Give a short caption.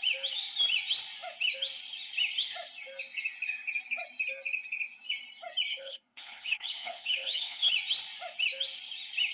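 Common cuckoo giving its repeated two-note 'cuck-oo' call.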